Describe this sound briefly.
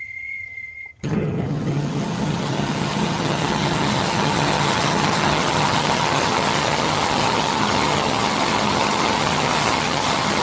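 A few short whistled notes, some sliding up.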